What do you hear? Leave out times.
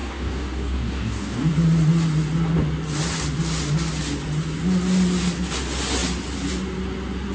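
Steady low rumble of an electric fan running close to the microphone, with low tones that come and go and shift in pitch.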